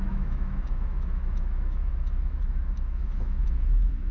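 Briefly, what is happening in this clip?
Car driving on city streets: steady low engine and road rumble.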